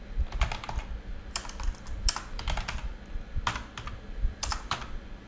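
Typing on a computer keyboard: irregular key clicks in short runs of a few keystrokes, with pauses between.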